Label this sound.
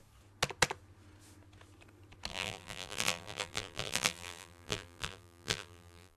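computer keyboard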